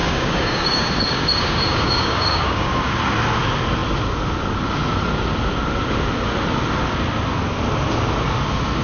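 Steady rushing wind on the microphone over the rumble of a motorcycle and its tyres on a wet road while riding.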